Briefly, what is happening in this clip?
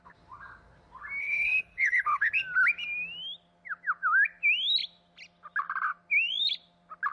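White-rumped shama singing: a string of short whistled phrases, many of them quick rising notes, with lower, fuller notes in between.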